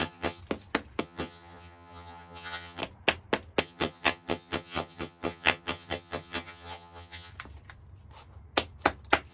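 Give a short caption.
Hammerstone tapping along the edge of a hornstone biface.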